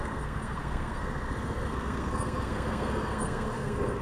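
Janus Phoenix 250 motorcycle's single-cylinder engine running steadily under way at a constant speed, heard from the rider's position together with road noise.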